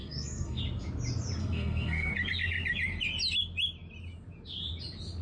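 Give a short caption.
Orange-headed thrush singing.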